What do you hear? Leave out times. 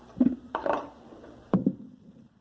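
Kitchen knife knocking on a wooden cutting board: scattered knocks and one sharp tap in the first part.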